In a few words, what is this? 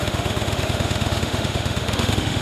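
vehicle engine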